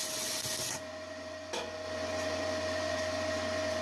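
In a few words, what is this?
stick welder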